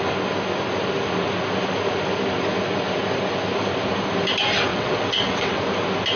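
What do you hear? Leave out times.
Stir-fry sizzling steadily in a wok over a gas flame.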